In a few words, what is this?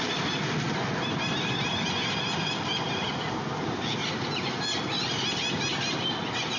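animal calls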